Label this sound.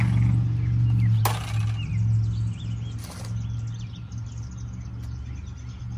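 reciprocating saw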